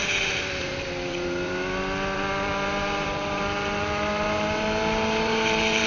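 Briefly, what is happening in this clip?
Sportbike engine running hard through a series of curves, its pitch climbing under acceleration and dropping off as the throttle closes, several times over. Wind rushing past the helmet comes and goes.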